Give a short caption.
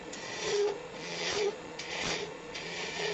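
Spindle roughing gouge cutting a spinning wood blank on a lathe.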